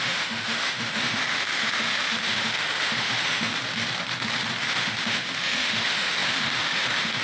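A string of firecrackers crackling in a rapid, dense run. It grows louder twice, about two seconds in and again about six seconds in.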